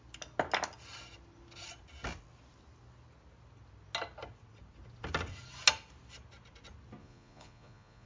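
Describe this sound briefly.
Steel swing-arm spindle of a Norton Commando 850 being slid and worked through its tight bushes: irregular metallic clicks, knocks and scraping rubs, with a few louder clusters of clatter.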